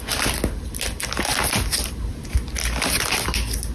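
Plastic card-sleeve pages of a ring binder being turned by hand: a string of soft, brief crinkles and rustles of the plastic.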